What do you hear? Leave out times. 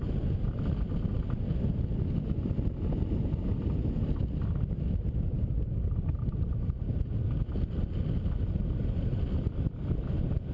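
Rushing air of a hang glider in flight buffeting the microphone: a steady, low rumble of wind noise.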